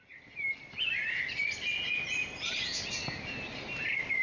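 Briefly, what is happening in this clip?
Wild birds singing.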